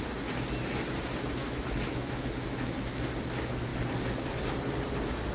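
Steady outdoor background noise, an even hiss with a low hum underneath and no distinct events.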